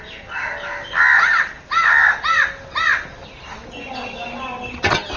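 A bird calling in a quick series of about six short arched calls over roughly two seconds, then a single sharp knock near the end.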